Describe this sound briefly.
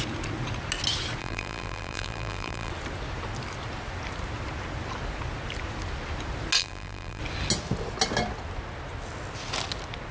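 A metal spatula scraping and tapping in a steel camp frying pan.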